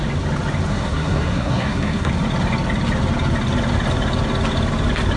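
1962 Eureka hearse's Cadillac V8 engine idling steadily, an even low rumble, with a few light clicks over it.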